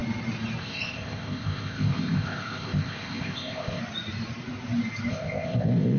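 Night street traffic: motorbike and car engines running and tyres on a wet road, a steady low rumble that swells about five and a half seconds in as a motorbike passes close.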